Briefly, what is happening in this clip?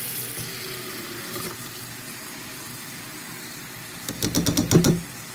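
Tap water running steadily into an enamel bowl of rose petals being rinsed.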